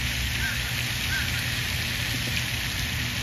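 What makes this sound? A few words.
ambient noise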